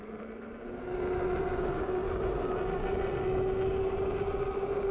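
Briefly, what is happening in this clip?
Veteran Sherman electric unicycle riding on a tarmac lane: a steady motor whine over wind and road noise.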